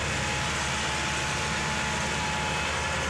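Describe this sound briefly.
Diesel tractor engines running steadily under load as they pull a heavily loaded sugarcane trailer through deep mud.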